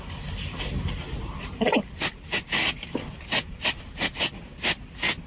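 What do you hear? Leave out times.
Sea salt hair spray's finger-pump mist bottle being pressed in quick succession.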